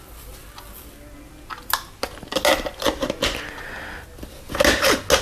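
A plastic jar of chia seeds and its screw lid being handled on a kitchen countertop, making sharp clicks and knocks in two clusters, the louder one about four and a half seconds in.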